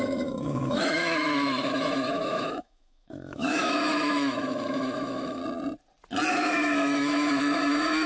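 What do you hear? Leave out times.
Wild boar calls.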